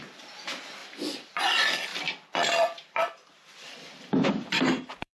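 Kitchen prep noises: a knife scraping and knocking on a wooden cutting board and a metal pot clattering, in several short separate bursts.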